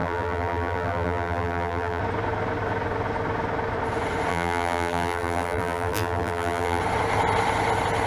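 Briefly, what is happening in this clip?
Metal lathe starting up and running at a reduced spindle speed set for parting off: a steady motor and gearbox hum with a couple of steady tones.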